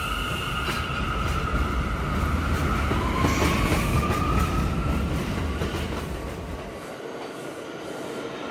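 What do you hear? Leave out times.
New York City subway train running on the rails.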